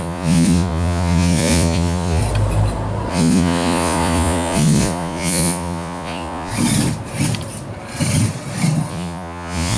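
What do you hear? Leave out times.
Stock WPL D12 RC truck electric motor and gearbox driving a miniature truck chassis across the floor, rising and falling in short bursts with throttle changes, with clatter from the chassis and tyres.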